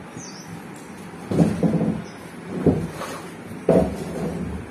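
Several short, sudden bursts of knocking and grinding noise from work on a hollow plastic water tank, each lasting half a second to a second.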